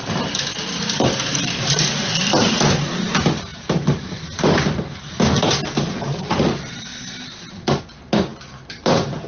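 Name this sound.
toy robot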